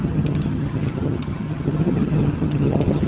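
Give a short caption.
Subaru WRX STI's turbocharged flat-four engine idling steadily, heard from behind the car at its exhaust.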